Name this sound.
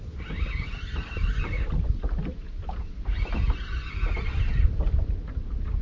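fishing reel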